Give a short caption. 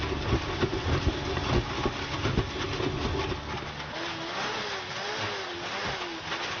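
Honda CBR600 inline-four motorcycle engine driving the Mega Blender's two-foot blades while it shreds a crash helmet.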